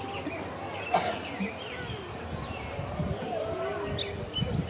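Birds singing and chirping outdoors, with a quick run of about eight high, evenly spaced chips in the middle and a single sharp click about a second in, over low wind rumble on the microphone that grows near the end.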